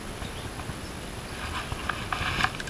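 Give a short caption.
Rustling and handling noises from an angler working a spinning rod and moving through grass and brush, in uneven spells with a few sharp knocks.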